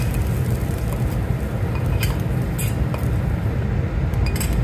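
A steel spoon scraping and clinking against a small steel tempering pan as the tempering is tipped into a pot: light clinks about two seconds in, again a little later and near the end, over a steady low hum.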